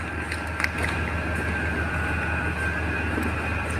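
Steady drone of machinery running, with a constant faint high whine over it, and a few light knocks in the first second.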